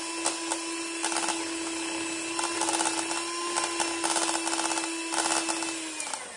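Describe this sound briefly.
Electric hand mixer whipping cream in a plastic bowl: the motor runs steadily with the beaters clicking against the bowl.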